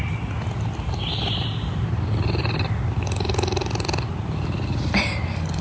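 A cat purring close to the microphone: a steady low rumble, with a few faint rustles over it.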